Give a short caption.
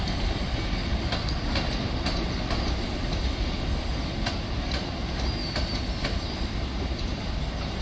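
Container flat wagons of a long freight train rolling past: a steady rumble of steel wheels on rail.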